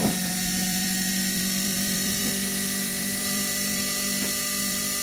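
Steady electrical hum with a faint high hiss from an AC motor driven by a homemade three-phase IGBT inverter, running while its DC bus voltage is turned up to about 135 volts.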